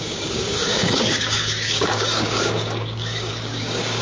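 RC monster truck knocking and clattering against wooden jump ramps, with tires scrabbling over loose dirt; two sharp knocks come about one and two seconds in.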